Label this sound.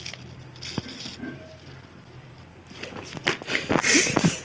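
rustling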